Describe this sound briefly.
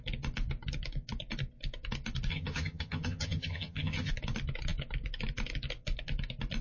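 Continuous typing on a Royal Kludge RK N80 low-profile mechanical keyboard, its LoPro Jerzi Brown switches and DS ABS low-profile keycaps making a rapid run of keystrokes.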